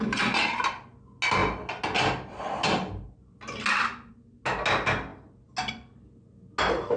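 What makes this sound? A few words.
dishes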